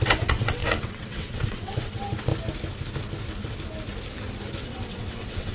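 Paper tissue scrubbed quickly back and forth against a fridge door to rub off permanent marker ink, a rapid run of scratchy strokes, strongest in the first second and fainter after, over a low steady hum.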